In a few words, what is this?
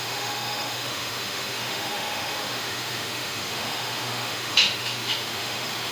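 milling machine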